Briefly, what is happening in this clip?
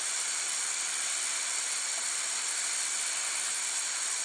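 Kärcher K2 Compact pressure washer's high-pressure water jet spraying against a textured outdoor wall: a steady, unbroken hiss.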